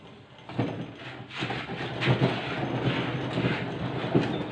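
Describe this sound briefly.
A plastic patio table dragged in pulls across a concrete floor, its legs scraping, with several sharper knocks along the way.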